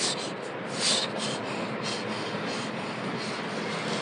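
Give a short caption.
Steady outdoor background noise.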